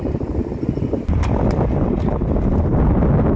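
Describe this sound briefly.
Wind and road noise from a moving vehicle running alongside a road cyclist, with wind rushing over the microphone and a low rumble.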